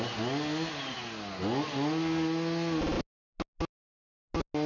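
A small engine revving up twice, then running steadily at high speed. The sound cuts out for over a second about three seconds in, then resumes.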